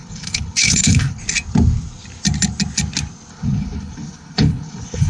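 Metallic clanks and clinks as a fuel nozzle is pulled from a combine's diesel filler neck. A clattering cluster comes about a second in, and a quick run of sharp clicks follows about two and a half to three seconds in.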